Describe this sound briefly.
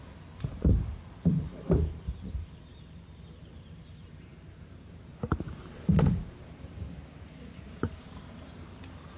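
Handling noise.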